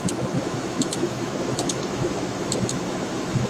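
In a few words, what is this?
computer mouse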